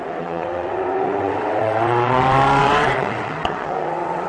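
Ferrari 360 Spider's V8 accelerating, its note climbing in pitch and growing louder for about three and a half seconds before the revs drop back, then running steadier at lower revs. A short sharp click about three and a half seconds in.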